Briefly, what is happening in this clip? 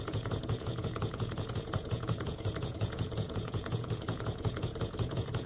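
Homemade solenoid engine running fast: the magnet plunger in the syringe-wound copper coil shuttles back and forth, driving the crank and flywheel with a rapid, steady clatter.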